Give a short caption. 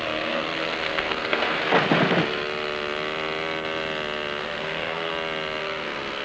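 Small chainsaw (power saw) engine running and cutting through a fallen log, its pitch wavering up and down as it works.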